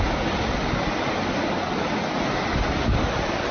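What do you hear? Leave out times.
Whitewater river rapids rushing steadily, a constant wash of water noise, with short low thumps of wind buffeting the microphone now and then.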